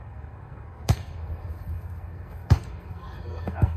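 Hands hitting a volleyball in play: a sharp hit about a second in, a louder one a second and a half later, then a few lighter contacts near the end.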